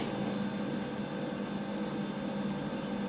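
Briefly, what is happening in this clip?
Steady low hum of kitchen room tone.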